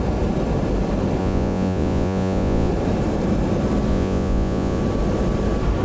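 Steady low cabin drone of a NATO E-3A AWACS jet in flight, engine and air noise heard from inside the mission cabin, with a faint steady tone above the rumble.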